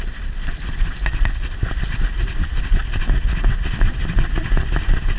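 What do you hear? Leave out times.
Rumbling, rubbing handling noise from a GoPro strapped to a dog's back as she moves, with scattered clicks and a steady hiss over it.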